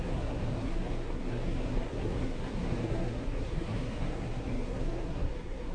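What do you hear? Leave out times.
John Deere 9400 combine harvesting corn, heard from inside the cab: a loud, steady drone of engine and threshing machinery.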